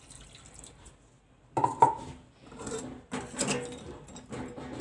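A short pour of water into a pan of noodles, then from about two seconds in a metal spoon clinking and scraping against the pan in short bursts as the noodles are stirred.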